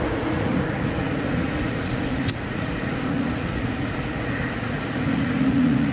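Caulking gun being worked along a camper window seam, with two sharp clicks, about two and a half seconds in and near the end, over a steady low hum.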